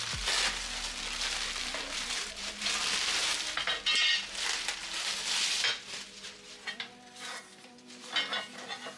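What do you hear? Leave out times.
Plastic bags and a foam packing sheet rustling and crinkling as black metal dish-rack frame pieces are unwrapped. A few sharp clinks and knocks from the metal parts follow later on.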